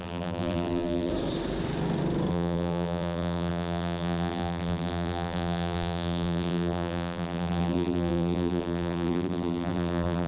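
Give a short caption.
Rental go-kart engine running at speed, heard from on board. Its pitch rises and falls with the throttle through the laps.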